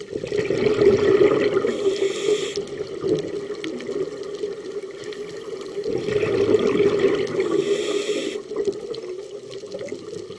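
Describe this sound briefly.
A scuba diver breathing through a regulator underwater.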